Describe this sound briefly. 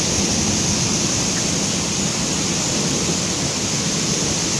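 Water rushing steadily at a dam, a continuous even hiss with a low rumble beneath.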